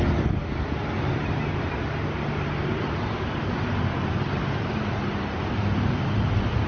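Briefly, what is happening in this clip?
Steady outdoor rumble of wind on the microphone and road traffic.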